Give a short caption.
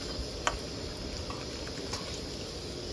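Breaded bread rolls sizzling as they deep-fry in hot oil in a metal pan, a steady hiss. A metal slotted spoon turns them, giving a few sharp clicks.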